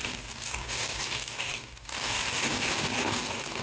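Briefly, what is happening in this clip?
Mylar foil balloon crinkling loudly as hands squeeze and press it flat to force the air out. It comes in several bouts with quieter pauses between.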